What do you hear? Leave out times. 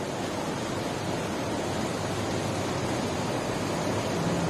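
Heavy rain pouring down in a steady, even hiss.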